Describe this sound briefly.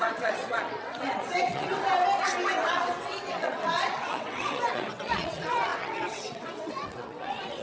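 Many children and adults chattering at once in a large hall, an unbroken babble of overlapping voices.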